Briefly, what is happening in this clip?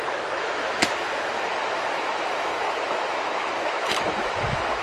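Steady rushing of a fast-flowing muddy stream.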